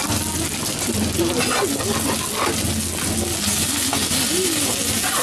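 Okonomiyaki sizzling on a flat steel griddle, with metal spatulas scraping and clicking against the plate a few times. The sizzle grows louder about three and a half seconds in, as a pancake is turned with two spatulas.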